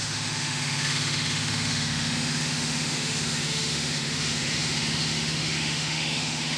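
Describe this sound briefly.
Silver pomfret braising in a pan of seasoned liquid: a bubbling sizzle over the steady hum of the induction cooktop.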